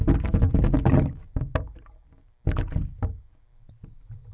Hose gurgle short
Water draining out of a long garden hose made these funny gurgles when putting an ear up to the hose. Could possibly be used for gastrointestinal distress :0